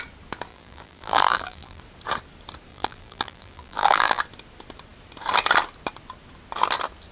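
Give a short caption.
Hard candy drops rattling and sliding inside a Sakuma's Drops metal tin as it is tipped and turned in the hands, in short separate bursts.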